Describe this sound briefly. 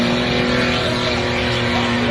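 Off-road 4x4 SUV engines revving hard under load as they climb steep dirt slopes, the pitch rising and falling again and again as the throttle is worked.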